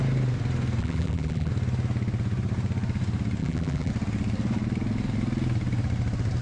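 ATV (quad bike) engine running at low speed while wading through a river, its pitch rising briefly and settling back about four and a half seconds in.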